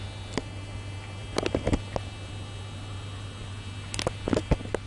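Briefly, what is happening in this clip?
Irregular sharp clicks and taps, some single and some in short clusters, over a steady low mains hum.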